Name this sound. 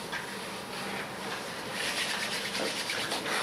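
hands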